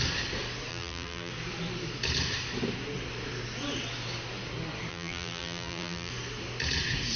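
1/10-scale 2wd RC buggies racing: the whine of their electric motors and the hiss of tyres on the track, surging louder as cars accelerate past about two seconds in and again near the end.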